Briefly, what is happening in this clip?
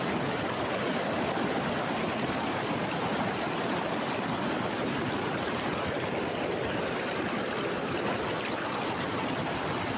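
Shallow rocky river water rushing steadily over and around stones close by.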